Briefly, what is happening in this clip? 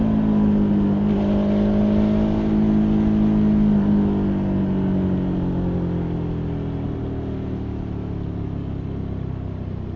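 KTM 1290 Super Adventure R's V-twin engine, heard from the rider's seat.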